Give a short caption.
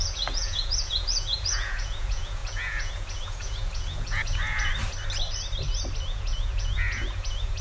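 Several birds singing and calling.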